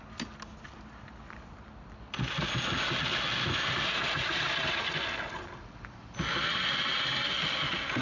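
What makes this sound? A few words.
electric drill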